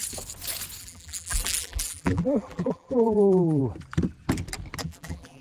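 A small bass is swung out of the water and into a boat. First comes a rush of splashing water, then a run of sharp clattering knocks as the fish and lure land and are handled on the deck.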